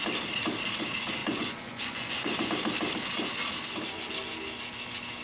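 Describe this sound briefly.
Steel chisel in a sharpening jig rubbed back and forth on a fine diamond sharpening stone: a continuous metallic rasp of repeated honing strokes, refining the bevel at the higher grit.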